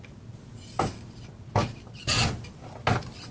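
Soldering iron and hand tools scraping and tapping on a radio's circuit board and metal chassis while a bent capacitor lead is desoldered: about seven short, irregular clicks and scrapes.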